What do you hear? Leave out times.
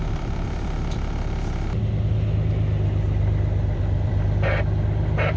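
2011 Peterbilt semi truck's diesel engine heard from inside the cab, pulling away. Its note changes in steps several times as it works through the gears.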